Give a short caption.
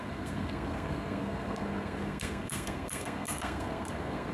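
Single key presses on a Knewkey Rymek typewriter-style mechanical keyboard.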